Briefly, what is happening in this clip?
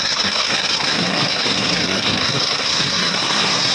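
Piper Super Cub's piston engine and propeller running steadily on the ground after crash repairs, a test run in which it runs smoothly rather than shaking.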